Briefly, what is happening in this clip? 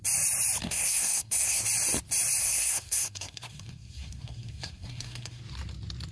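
Coucal nestling hissing at the nest.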